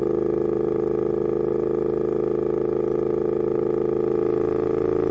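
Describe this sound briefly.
Triumph Thruxton RS parallel-twin engine through a Weslake exhaust while riding.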